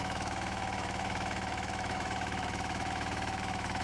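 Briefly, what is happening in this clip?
Yağmur YET-510 walk-behind rotary tiller's engine running steadily while its tines work through garden soil.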